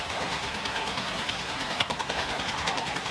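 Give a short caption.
The Great Laxey Wheel, a 72-foot water wheel, turning with a steady rush of water pouring through its buckets.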